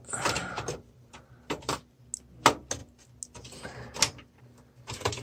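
Clicks, sharp knocks and scraping as a GeForce GTX 1650 graphics card is pushed and wiggled against a PC's expansion slot and case, not yet seating.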